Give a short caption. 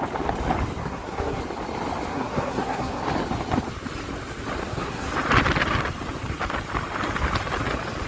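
Wind buffeting the microphone of a rider on a moving Yamaha Crypton S scooter, mixed with engine and road noise.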